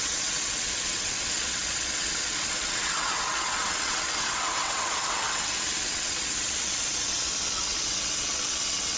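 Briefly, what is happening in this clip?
Seaplane's turboprop engines running steadily as it taxis on the water, heard from inside the cabin as a loud, even hiss over a steady low hum.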